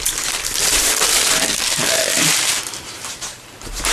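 Clear plastic sleeve crinkling as a rolled diamond painting canvas is slid out of it and unrolled. The crinkling comes in several bursts, then dies down near the end.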